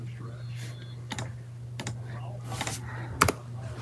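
A few scattered computer keyboard key clicks, the loudest shortly before the end, over a low steady hum.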